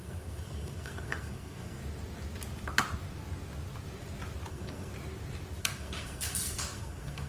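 Soft clicks and rubbing of a thin silicone sleeve being stretched and worked down over a plastic TV remote, with a sharper click about two and a half seconds in and a run of scrapes near the end, over a steady low hum.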